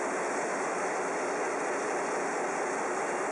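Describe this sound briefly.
Ship's engine room with its GMT-Sulzer marine diesel engines running: a loud, steady mechanical noise that does not change.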